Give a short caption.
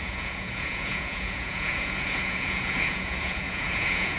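Jet ski engine running steadily under way.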